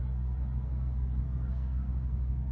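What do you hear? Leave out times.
An engine running steadily at a constant speed, a low, even hum that does not rise or fall.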